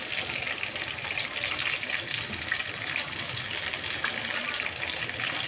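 Breaded beef slices deep-frying in hot oil in a pan: a steady sizzle with scattered small pops and crackles.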